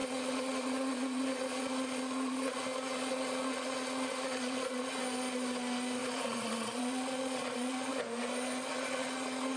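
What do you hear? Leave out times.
Electric countertop blender running steadily, blending mint leaves and yogurt into mint chutney.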